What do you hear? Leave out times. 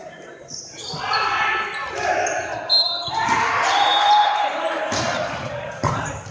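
Indoor volleyball play on a hardwood gym floor: the ball is struck and bounces again and again, sharp slaps and thuds with players' shouts and calls between them, all echoing in the large hall.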